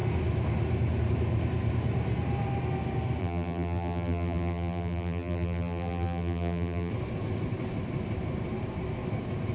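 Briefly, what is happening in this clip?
Cummins ISL9 six-cylinder diesel and ZF six-speed automatic transmission of a 2010 NABI 40-foot suburban transit bus, heard from inside the bus as it drives.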